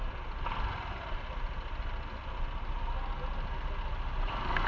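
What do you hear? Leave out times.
Street noise heard on foot.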